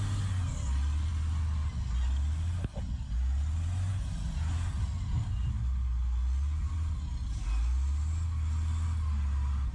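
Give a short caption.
Large truck's diesel engine running loudly under load, its revs rising and falling again and again.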